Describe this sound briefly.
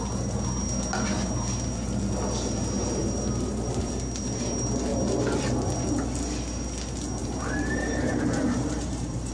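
Pancake batter pouring onto a hot electric griddle, with a faint steady sizzle under a low hum and a thin high whine.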